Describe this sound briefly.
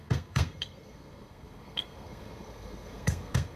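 Mallet tapping a socket used as a drift into the bore of a demolition hammer's gear housing, driving the new oil seal into place.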